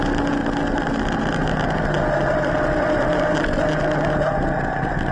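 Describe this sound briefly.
Steady rush of wind and road noise on a bike-mounted camera as an e-mountain bike rolls down a paved road, with faint humming tones that drift in pitch.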